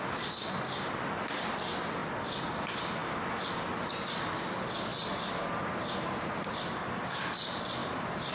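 Small birds chirping repeatedly over a steady background hiss, with a few sharp pops of a baseball striking a catcher's mitt, the loudest about one and a half seconds in.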